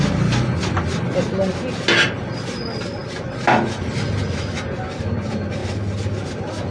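A hand tool knocking against the open desktop computer case: two sharp clicks, one about two seconds in and a louder one a moment later, over a low steady hum.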